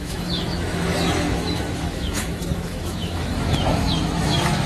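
A bird calling outdoors with short, high, falling chirps repeated every half second or so, over a low steady background rumble.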